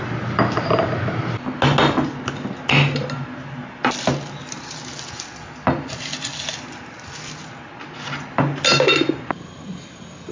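Small ceramic bowls and utensils clinking and knocking as side dishes are served out and set down, in several sharp separate knocks, the loudest about one and a half and eight and a half seconds in.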